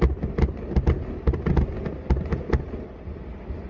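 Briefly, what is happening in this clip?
Fireworks display.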